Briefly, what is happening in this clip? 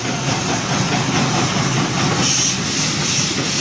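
Steam locomotive 434.2186 pulling away with a train: a slow, uneven beat of exhaust chuffs over hissing steam.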